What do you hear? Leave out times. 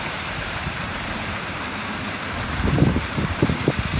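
Heavy rain falling into standing water: a steady hiss of drops splashing on the surface.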